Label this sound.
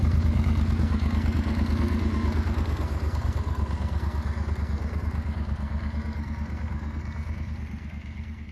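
motorcycle engine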